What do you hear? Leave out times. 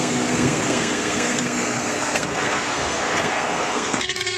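Railroad maintenance-of-way track machines rolling past one after another: a steady rumble of engines and steel wheels on rail that swells as each machine goes by, with scattered clicks.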